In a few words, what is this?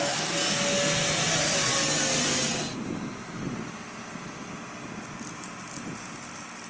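spray gun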